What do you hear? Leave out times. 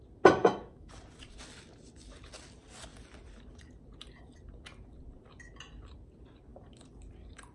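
Close-up mouth sounds of a person drinking from a mug: quiet sips and swallows.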